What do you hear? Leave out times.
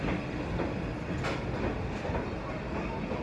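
New York City subway train running alongside an elevated platform: a steady rumble with wheels clacking over the rail joints.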